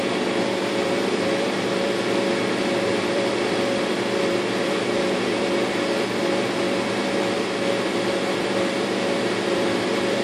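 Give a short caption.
Laser cutter running as it cuts birch: a steady mechanical hum with a few held whining tones, from the machine's fans and air pump.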